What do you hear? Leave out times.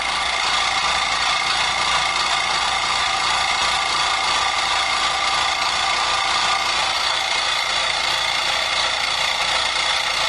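Miniature 12-volt piston air compressor, converted into a vacuum pump, switching on abruptly and running steadily at an even pitch while it pulls a vacuum on a glass carboy.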